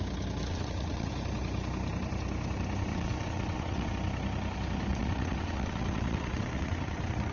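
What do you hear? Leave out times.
Farm tractor engine running under load while driving a rotary cutter mowing grass.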